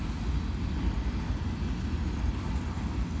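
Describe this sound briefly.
Freight train of covered hopper and tank cars rolling past, a steady low rumble of wheels on rails.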